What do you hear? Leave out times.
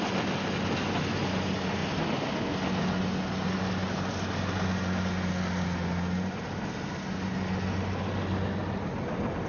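Kubota RT120 two-wheel walking tractor's single-cylinder diesel engine running steadily while it pulls a trailer loaded with rice sacks.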